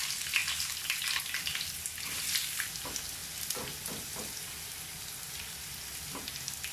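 Sliced shallots sizzling in hot coconut oil in a small nonstick pan as they fry for a tempering, stirred with a wooden spatula. The sizzle starts loud the moment they go in and slowly dies down.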